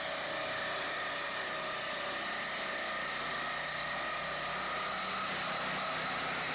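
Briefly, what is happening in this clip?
Peterson swingblade portable sawmill running steadily: its engine drives the circular blade as the carriage saws along a log, cutting a timber beam.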